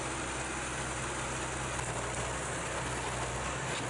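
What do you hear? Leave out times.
John Deere 310SE backhoe's turbo diesel engine running steadily.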